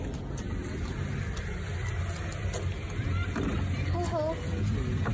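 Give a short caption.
A car engine idling with a low steady rumble.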